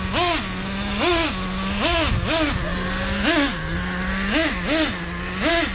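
Traxxas Revo 3.3 truggy's small nitro two-stroke engine idling, with about ten quick throttle blips that each rise in pitch and drop straight back to idle.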